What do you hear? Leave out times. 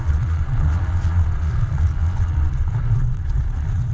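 Car engine revving up and down again and again as the car slides on ice, heard from a camera mounted outside the car, under a heavy steady low rumble.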